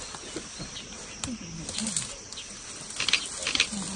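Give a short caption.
Dry bracken and undergrowth crackling and rustling as it is trampled, in irregular sharp snaps.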